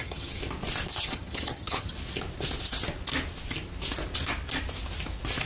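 A deck of oracle cards being shuffled by hand, a string of short rustles and snaps, several a second and unevenly spaced.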